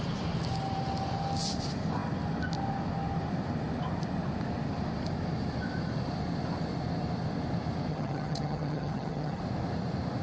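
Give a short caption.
Steady low diesel rumble of ships' engines under way in a harbour channel, over a haze of wind and water noise.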